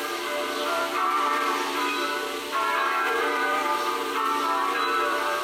Soundscapes > Urban
Splott - Cardiff Oratory Bells Peel - Swinton Street
fieldrecording, wales, splott